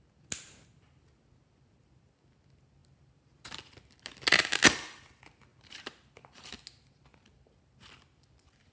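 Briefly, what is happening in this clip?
Scissors snipping through plastic gel-pen barrels: a run of sharp snaps, one cut after another.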